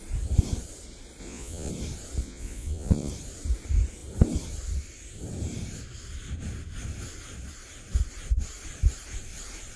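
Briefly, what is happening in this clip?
Close-miked ASMR handling sounds: a small brush worked over a compact-like object in the hands, giving soft, irregular low thumps with light rubbing and a few sharper clicks.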